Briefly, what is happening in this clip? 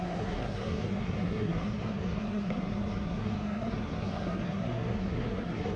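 Yamaha KT100 two-stroke kart engine running hard in a race.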